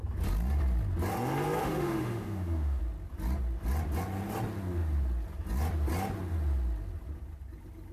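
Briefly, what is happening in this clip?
A motor-vehicle engine revving up and falling back several times, its pitch rising and dropping in a series of swells.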